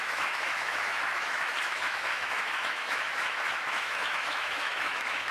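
Audience applauding steadily in a large hall, the clapping dying away right at the end.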